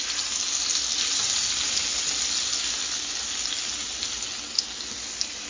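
Oil and cauliflower juices sizzling and bubbling in a hot glass baking dish in the oven: a steady hiss with a couple of faint pops. It stops abruptly near the end.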